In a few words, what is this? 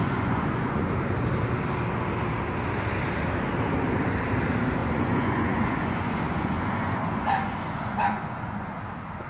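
dog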